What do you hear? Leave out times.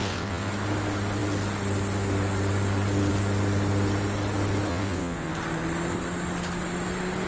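Electric motor and propeller of a Flyzone Switch RC plane heard from an onboard camera: a loud, steady buzz with a high whine.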